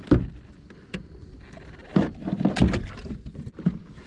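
Irregular knocks and clunks of gear being handled against a plastic kayak hull and console, with a loud knock just after the start and a cluster of clunks about two to three seconds in.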